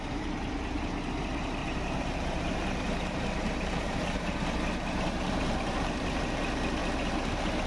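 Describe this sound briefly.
Scania R420 tractor unit's 12-litre inline-six diesel engine idling steadily.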